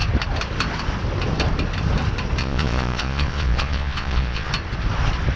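A halyard slapping against the O'Day 20's mast: a quick, irregular clatter of sharp taps, several a second, over a steady low rumble. It is only a loose halyard, not a fault in the boat.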